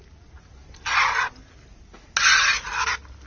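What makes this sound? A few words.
pan stirring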